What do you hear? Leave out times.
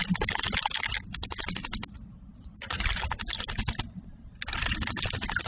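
A Eurasian blackbird bathing in a shallow bird bath, beating its wings in the water in bouts of rapid splashing.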